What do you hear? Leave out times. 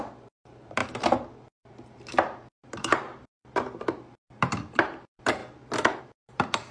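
Skincare jars and dropper bottles being set down and pushed into place on a shelf and in a drawer organizer.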